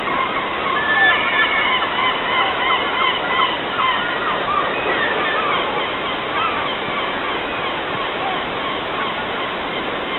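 A flock of seabirds calling: many short honking calls overlapping one another throughout, faint over a steady background hiss.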